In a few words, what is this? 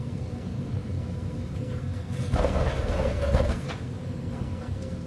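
budgie wings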